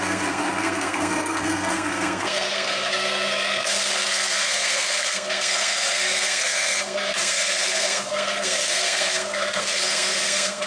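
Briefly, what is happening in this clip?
Pedestal drill press running with an 86 mm hole saw cutting through two stacked sheets of plywood, a steady motor hum under the loud rasp of the cut.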